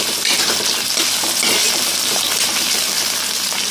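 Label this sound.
stir-frying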